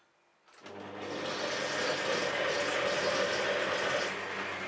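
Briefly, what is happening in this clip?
Kenwood Chef Sense's 1100 W motor running its blender attachment in thick hummus.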